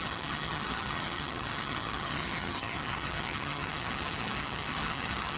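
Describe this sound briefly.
Cartridge pen-style tattoo machine running with a steady hum as its needle works red ink into skin.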